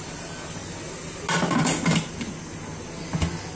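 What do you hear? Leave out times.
Metal pressure cooker lid clanking against the pot as it is set on and fitted.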